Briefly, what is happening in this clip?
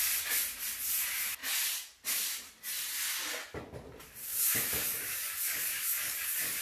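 Sanding sponge rubbed by hand over a chalk-painted wooden drawer top, rubbing steadily with a few brief pauses. The dried coat is being smoothed to remove brush marks and lumps before the next coat.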